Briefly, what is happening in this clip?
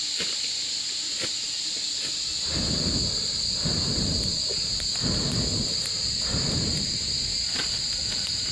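A steady, high-pitched insect chorus.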